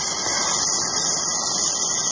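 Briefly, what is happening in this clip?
TIG welding arc hissing steadily while filler rod is fed into a joint between a brass block and a steel plate.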